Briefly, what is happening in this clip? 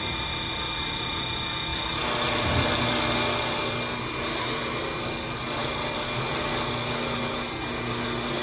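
Automatic CNC wood lathe running.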